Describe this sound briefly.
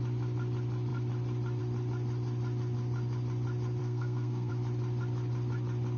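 XY-BT-288 high-speed N-fold hand towel paper machine running: a steady low hum with a rapid, even clatter from its rolls.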